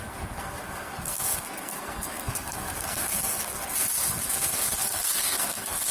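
Clothing rustling as it is handled: a brief rustle about a second in, then louder, continuous rustling and crinkling through the second half.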